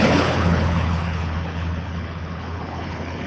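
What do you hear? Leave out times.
Diesel coach bus passing close and pulling away.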